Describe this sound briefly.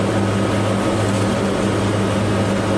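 Steady low machine hum with a thin, higher steady tone above it, unchanging in level.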